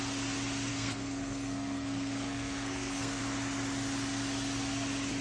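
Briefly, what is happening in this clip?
Rotary floor machine running steadily, its brush scrubbing shampoo foam into a wet rug: a constant motor hum under an even hiss.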